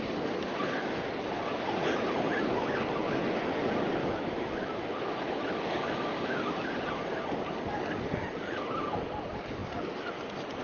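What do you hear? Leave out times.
Surf washing up the beach and wind on the microphone, while a spinning reel is cranked to bring in a hooked shark.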